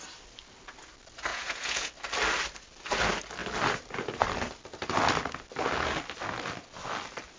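Footsteps crunching in deep fresh snow, a steady series of steps that starts about one and a half seconds in and stops near the end.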